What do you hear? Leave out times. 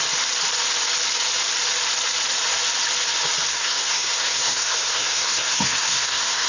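Pieces of goat meat sizzling and frying in hot oil in a stainless steel pot with a steady, even hiss, being stirred with a metal ladle that scrapes and ticks now and then. This is the bhuna stage, the meat being fried dry after its gravy was drained off.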